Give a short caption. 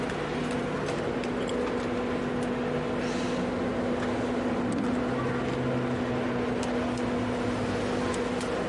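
Steady machinery hum of a car ferry under way: a constant low drone with a fainter higher tone above it, and scattered light clicks and knocks.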